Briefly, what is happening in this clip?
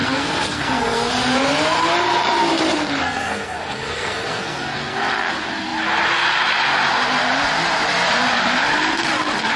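Drift cars' engines revving hard, the pitch sweeping up and down again and again through long slides, with tyres squealing and skidding.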